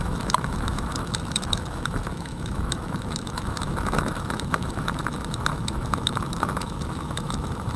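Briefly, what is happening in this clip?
Wind noise rumbling on a bicycle-mounted camera's microphone while riding on a wet road, with hiss of tyres and rain.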